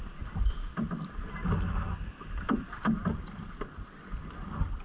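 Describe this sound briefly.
Water splashing and lapping around a canoe moving across a lake, with wind rumbling on the microphone.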